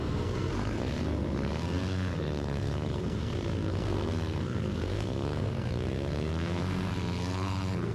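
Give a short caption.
Several off-road motorcycle engines running together, their pitch rising and falling as they are revved, over a steady low drone.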